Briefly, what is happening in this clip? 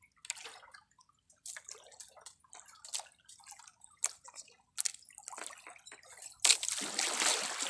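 Seawater splashing and trickling, with scattered small clicks and rustles, as a wet fishing handline is hauled in by hand.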